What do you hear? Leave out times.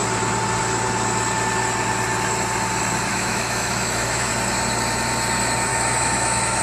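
Diesel engine of a tipped-over rough-terrain mobile crane idling steadily with a constant hum.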